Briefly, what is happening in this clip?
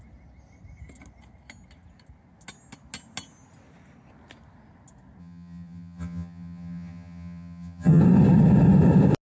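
A few light metallic clinks.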